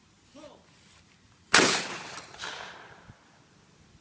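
A single shotgun shot about two seconds in, its report echoing and dying away over about a second and a half.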